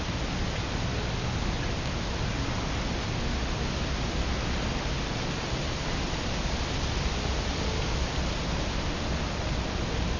Talmastraat, Amsterdam, Nederland - Parkieten/ Parakeets
(description in English below)
Deze wijk zit zomers vol parkieten. Ze zitten in de bomen en bewegen zich in een grote groep van de ene naar de andere boom. De straat wordt een soort landingsbaan waarop de parkieten in een razend tempo opstijgen en voorbij zoeven.
In the summer this neighbourhood is full of parakeets. They sit in the trees and move in large groups from one tree to another. This street is used as a runway in which the parakeets pace off in high speed.